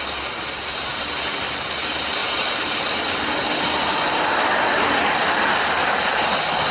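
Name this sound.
firework fountain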